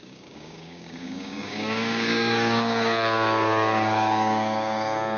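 Radio-controlled model aircraft's propeller engine running, growing louder over the first two seconds and then holding a steady pitch.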